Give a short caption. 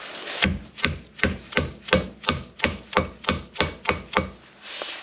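Hammer tapping a seal driver to drive a front wheel seal into the hub of a Triumph Daytona 955i wheel, slowly and keeping it level. A few taps.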